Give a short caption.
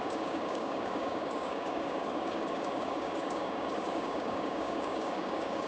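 American Flyer S-gauge model freight train, led by Chessie System GP20 diesels, running on the layout track: a steady whirring rumble of the motor and the cars' wheels rolling, with faint light clicks over the track.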